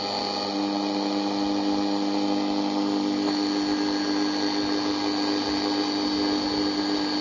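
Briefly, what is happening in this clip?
Sony CXA1619 radio receiver board playing through its speaker with no station tuned: a loud buzzing noise with several steady whistling tones over it. The noise shows the freshly wired board working but picking up a lot of background interference.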